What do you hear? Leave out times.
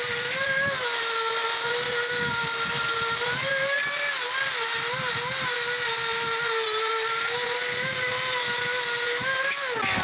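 Electric angle grinder with a buffing wheel charged with green polishing compound, polishing a metal bumper tube.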